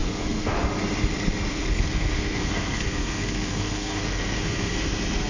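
Steady running noise of industrial machinery with a constant hum, unchanging throughout.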